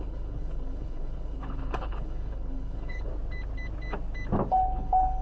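Card payment machine beeping: a quick run of five short high key beeps as the PIN is typed, a thump, then four lower beeps, the last one longer. The low hum of the car's idling engine runs underneath.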